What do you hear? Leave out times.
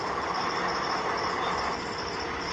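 Fuel truck's engine running steadily with a steady rushing hiss.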